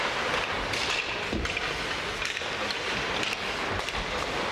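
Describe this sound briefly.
Ice hockey play on a rink: skates scraping and carving the ice, with a few short sharp knocks of sticks and puck.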